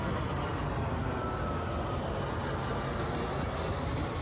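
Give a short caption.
Twin-engine jet cargo plane flying low overhead.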